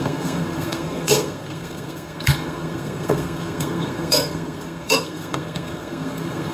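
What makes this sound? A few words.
spoon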